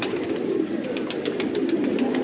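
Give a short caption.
A flock of domestic pigeons cooing together in a continuous low chorus.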